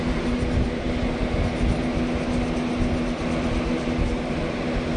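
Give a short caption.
A steady mechanical hum with a few low held tones runs throughout. Over it, a pencil scratches faintly and rapidly on sketchbook paper in stretches as it shades.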